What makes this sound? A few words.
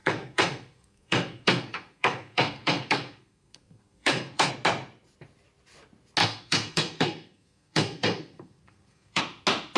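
wood knocking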